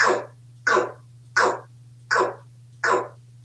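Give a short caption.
African grey parrot making a rapid, evenly spaced run of short cough-like sounds, about nine of them.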